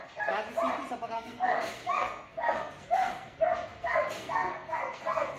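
Dog barking repeatedly in short, quick barks, about two a second.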